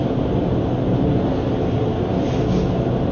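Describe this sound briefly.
Steady low hum of room noise.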